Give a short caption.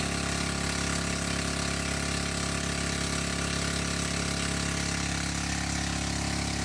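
Motorboat engine running steadily while towing a raft.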